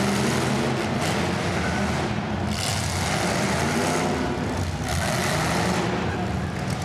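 Several demolition derby cars' unmuffled engines running loudly together, their pitch rising and falling as they rev.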